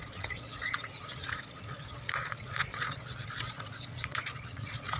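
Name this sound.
footsteps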